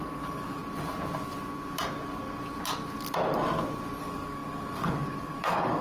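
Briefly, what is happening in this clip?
A kitchen knife's blade stabbing into and levering around the thin steel lid of a food can: irregular metallic clicks and knocks, about a dozen, with the louder strokes ringing briefly. A faint steady hum runs underneath.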